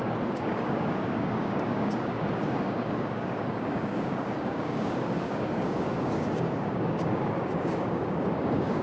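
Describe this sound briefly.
Steady rushing wind blowing across the microphone, slowly swelling and easing, with a few faint ticks.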